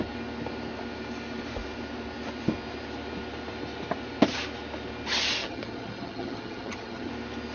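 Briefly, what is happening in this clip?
Household items and plastic bins being moved about: scattered knocks and bumps.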